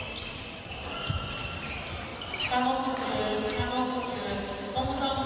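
Badminton play in a large indoor hall: sharp shuttlecock hits and thuds of footwork on the court, with a pitched voice calling out from about three seconds in.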